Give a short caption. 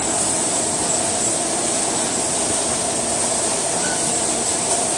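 Steady mechanical din of a crab-processing line: conveyors and motors running continuously, with a constant high whine.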